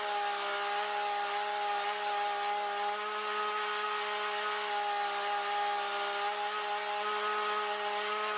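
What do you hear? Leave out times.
Husqvarna 235 two-stroke chainsaw engine running steadily at high revs with no load.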